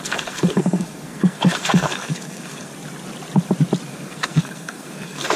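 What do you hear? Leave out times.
Water splashing in short irregular bursts as a hooked crappie thrashes at the surface beside the boat.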